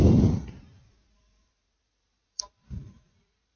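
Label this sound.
sigh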